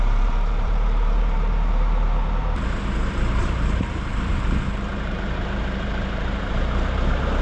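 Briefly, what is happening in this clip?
Tractor engine running steadily.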